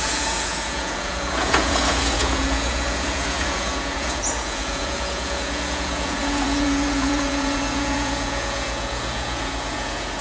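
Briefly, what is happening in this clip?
Liebherr R940 Demolition crawler excavator running steadily, its engine note swelling and easing with load, with metallic squeals and knocks.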